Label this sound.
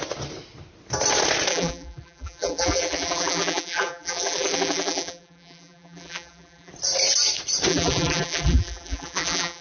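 bird bathing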